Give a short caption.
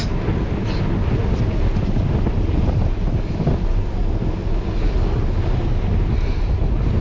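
Steady wind buffeting a moving camera's microphone, with a low rumble from travelling along a tarmac path.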